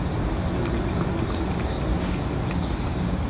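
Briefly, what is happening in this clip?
A stray cat eating wet food from a bowl, with small wet chewing and lapping clicks over a steady low hum.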